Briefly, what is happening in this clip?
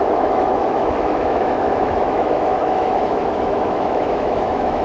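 G scale model freight train rolling past on outdoor garden track: a continuous rolling noise with a steady hum, slowly growing fainter as the locomotives move off and the long line of loaded flatcars goes by.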